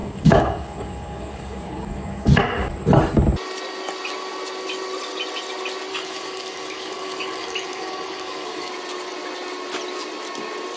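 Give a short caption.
Kitchen knife chopping through a white radish onto a wooden cutting board.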